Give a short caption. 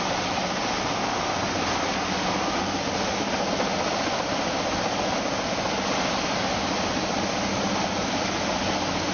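Helicopter flying overhead with a sign letter slung beneath it, a steady low drone, over the constant hiss of a large fountain's water jets.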